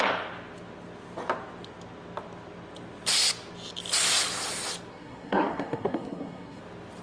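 Aerosol can of carb cleaner sprayed twice through its straw, two short hisses about a second apart, onto a rag and a rusty steel tap-handle part. Before them, knocks of the steel parts set down on the bench; after them a knock and a rag scrubbing the rusty steel.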